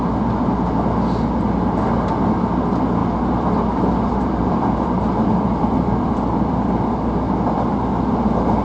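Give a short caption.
Running noise of a Hankyu 1000 series electric commuter train, heard from inside the car.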